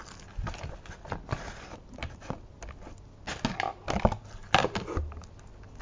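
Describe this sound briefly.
Foam-bead slime being squeezed and kneaded by hand, the foam beads crunching and crackling in irregular bursts.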